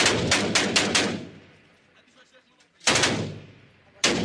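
Gunfire from AK-pattern assault rifles: a rapid string of seven or so shots with an echoing tail, then, after a pause, two single shots about a second apart.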